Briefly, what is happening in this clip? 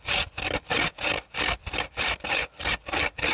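Bark being scraped off a wooden stick as it is pulled back and forth against a knife blade fixed in a tree trunk.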